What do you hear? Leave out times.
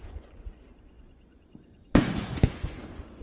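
Aerial firework shells going off in a series.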